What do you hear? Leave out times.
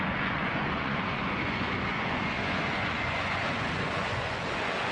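Boeing 747-400's four jet engines spooling up at high thrust.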